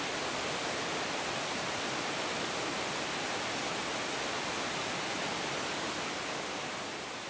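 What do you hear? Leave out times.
A waterfall sheeting down a broad sloping rock face.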